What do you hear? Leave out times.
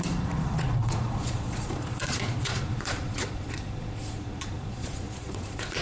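Tarot cards being handled and shuffled in the hands: irregular light clicks and snaps of card on card.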